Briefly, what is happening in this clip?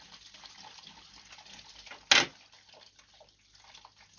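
Small steel lathe parts handled and fitted by hand.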